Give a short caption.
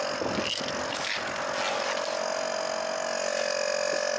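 A steady high-pitched whine with hiss.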